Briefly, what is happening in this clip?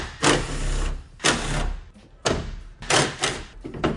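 Cordless drill/driver with a 10 mm socket run in several short bursts.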